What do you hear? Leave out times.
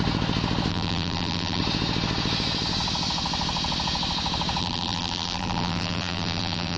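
Large belt-driven circular saw bench ripping waru (sea hibiscus) wood into boards: the steady drone of the drive engine under the hiss and whine of the blade in the cut. It dips briefly.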